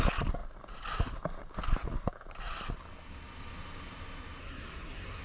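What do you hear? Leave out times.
Skis scraping and chattering on packed snow through a series of quick turns, with wind noise.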